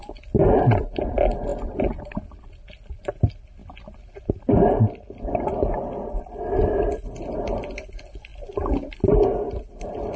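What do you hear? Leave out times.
Muffled underwater noise heard through an action camera's housing as a freediver swims.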